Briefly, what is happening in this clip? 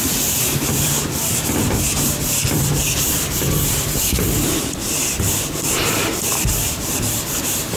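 Whiteboard duster rubbing across a whiteboard in quick, repeated back-and-forth strokes as the board is wiped clean.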